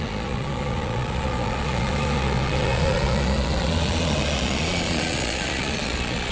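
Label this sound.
fire engine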